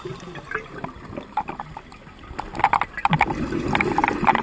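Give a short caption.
Scuba regulator breathing underwater: the hiss of each inhalation through the demand valve alternates with a louder bubbling, crackling rush of exhaled air, about five breaths over the stretch.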